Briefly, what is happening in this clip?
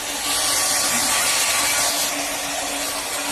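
Hand-held electric hair dryer blowing steadily onto a wet puppy's coat.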